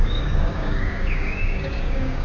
St Josef, Hamm, Germany - outside the church walking in
lingering for a moment outside the church, quiet and birds over the playground across the street, while activities picking up at nearby Victoria square, sounds of the church organ from inside, I walk in through the open doors….